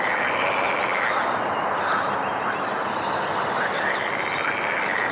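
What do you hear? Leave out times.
Frogs croaking in chorus.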